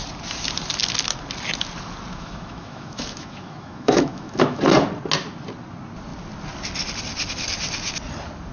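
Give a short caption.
Paper and disposable plastic gloves rustling and crinkling as a thin crepe is handled and rolled up. Sharp knocks and taps are scattered through.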